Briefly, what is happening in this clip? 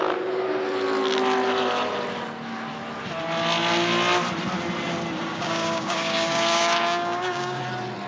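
Porsche 991.2 GT3 R race cars' 4.0-litre naturally aspirated flat-six engines at full throttle, the pitch climbing and breaking off again and again as they shift up through the gears.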